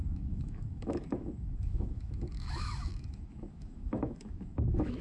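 Handling noise and a few light knocks on plastic kayaks, with a short hiss about three seconds in.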